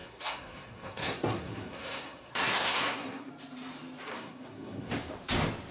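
Oven door of a gas range pulled open, a foil-covered glass baking dish slid inside with a clatter, and the door shut with a bang near the end.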